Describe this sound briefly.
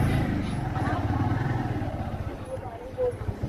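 Motorcycle engine running as the bike rides slowly.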